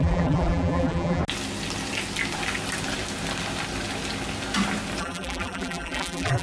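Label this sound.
frying food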